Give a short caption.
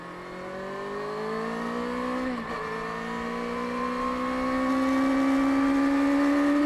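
Kawasaki Ninja ZX-6R 636's inline-four engine running through its stock exhaust while riding, with several gear shifts that briefly drop the revs.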